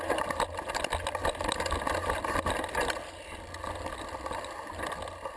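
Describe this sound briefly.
Mountain bike descending a rough forest dirt trail, heard on a GoPro.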